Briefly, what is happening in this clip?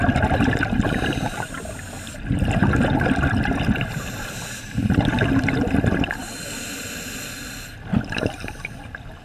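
Scuba diver breathing through a regulator underwater.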